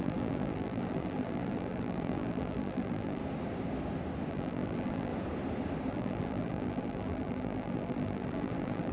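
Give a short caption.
Steady road noise of a car driving: tyre and engine drone with a low hum, unchanging throughout.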